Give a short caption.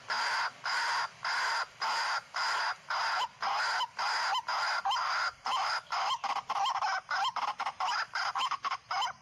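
White-breasted waterhen (kurowak) calling.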